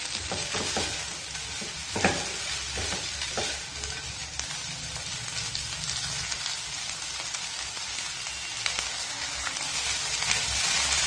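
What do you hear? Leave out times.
Onions, peas and potato pieces sizzling in oil in a nonstick frying pan while being stirred with a spatula. A steady frying hiss runs throughout, with occasional knocks and scrapes of the spatula against the pan.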